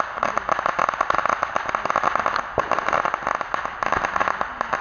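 Ground fountain firework spraying sparks and crackling: a dense, irregular stream of rapid sharp pops from crackling stars.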